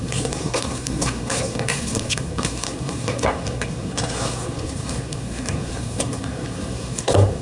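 A deck of oracle cards handled and shuffled by hand: soft, irregular clicks and light taps of cards against each other, with one louder knock near the end.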